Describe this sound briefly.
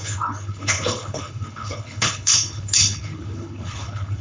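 A metal spoon clinking and scraping against a ceramic bowl as food is scooped out: a string of sharp, separate clinks, with a low steady hum underneath.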